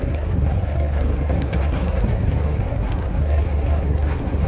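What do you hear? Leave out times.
Ford M151A1 MUTT's four-cylinder engine running while the jeep is driven, heard from the driver's seat, its note rising and falling as the speed changes, with scattered clicks and knocks.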